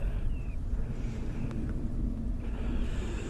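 Wind rumbling and buffeting on the camcorder's microphone, unsteady in level, with the heavy breathing of a hill walker out of breath from the climb.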